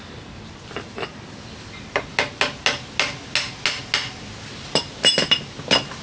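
Steel socket ratchet clicking in a quick run of about eight sharp clicks while backing out the rear axle bolt, then a metallic clank with a brief ring as the ratchet is set down on concrete.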